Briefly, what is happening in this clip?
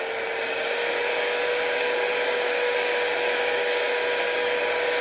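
A faint, steady high-pitched electrical whine over a background hiss.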